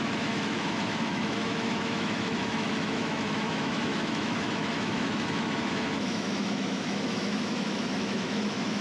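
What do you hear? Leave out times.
John Deere self-propelled forage harvester running steadily under load, its heavy diesel engine and cutterhead going as chopped corn silage blows into a truck box.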